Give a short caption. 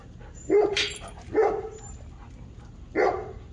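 A dog barking in short, loud barks.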